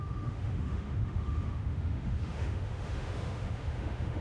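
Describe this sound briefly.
Wind buffeting the microphone in a steady low rumble over the wash of sea water along a small sailing yacht's hull as it sails through choppy water.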